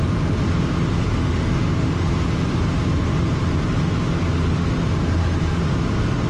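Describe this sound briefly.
American Champion Super Decathlon's four-cylinder Lycoming engine and propeller running steadily in cruise, with air rushing past, heard inside the cockpit.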